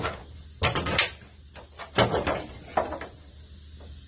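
Mower-deck discharge deflector being handled and fitted onto the lawn tractor's deck, knocking and scraping against the deck in several short clatters.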